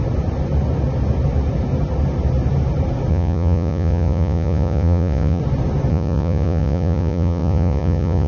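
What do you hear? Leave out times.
Steady low rumble of airflow and engine noise inside an Airbus A320 cockpit on final approach.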